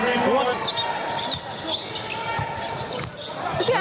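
Basketball game sound in an indoor arena: a steady din of crowd voices, with the sharp thuds of a ball being dribbled on the hardwood court.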